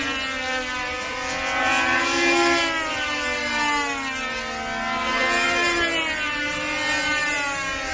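Control-line model airplane's engine running steadily, its pitch rising and falling in a repeating cycle as the plane laps the flying circle.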